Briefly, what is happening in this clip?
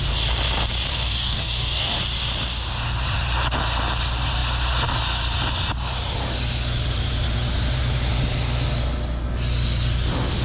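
Air carbon arc gouging: the steady hiss of the compressed-air jet and the crackle of the carbon arc as it blows molten weld out of a steel trailer hitch, over a constant low engine hum.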